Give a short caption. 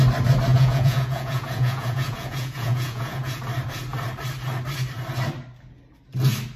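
Hand sanding along the edge of a wooden snooker table cushion, rubbed quickly back and forth.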